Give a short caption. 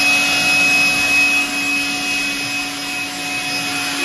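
Makute PB008 3800 W electric leaf and dust blower with a brushed motor running at a steady high speed: a constant motor whine over the rush of air from the nozzle.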